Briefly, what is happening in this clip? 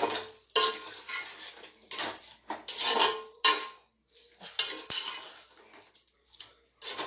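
Long metal ladle scraping and clanking against a metal cooking pot while chicken pieces are stirred into thick onion-tomato masala.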